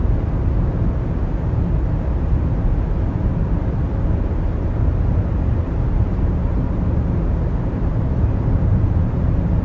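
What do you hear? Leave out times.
Steady low rumble of tyre roar and engine noise inside a car cabin while cruising at motorway speed.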